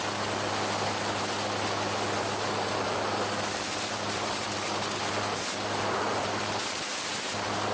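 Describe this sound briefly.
Gyroplane engine and propeller running steadily in cruise flight, a constant drone under a strong rush of air.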